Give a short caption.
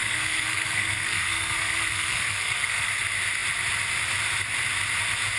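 Snowmobile running at high speed, its engine and rushing noise loud on a helmet-mounted camera.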